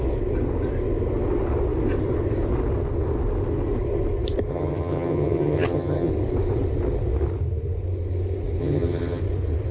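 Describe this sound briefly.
Wind rushing over the microphone of a handlebar-mounted action camera on a moving road bike, over a steady low rumble of tyres on asphalt.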